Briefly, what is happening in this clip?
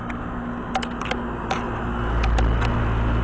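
Tempstar central air conditioner's outdoor condensing unit running after startup: a steady hum with fan noise.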